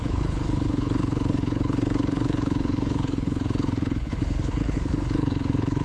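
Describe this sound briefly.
Honda CRF300RX enduro motorcycle's single-cylinder four-stroke engine being ridden.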